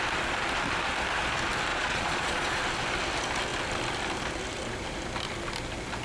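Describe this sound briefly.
HO scale model hyrail truck with a Stanton power drive rolling along model track and pulling a string of freight cars.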